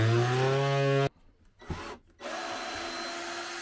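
Handheld power tool run in two bursts. The first spins up in pitch and stops after about a second. The second starts about halfway through and runs steadily with a high whine.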